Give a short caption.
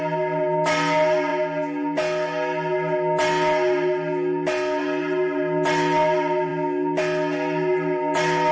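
The big bell (campanone), an E-flat bell recast by Capanni in 1952, is swung by hand rope in a fast swing (a slancio veloce) and rung solo 'a distesa', the local funeral ringing.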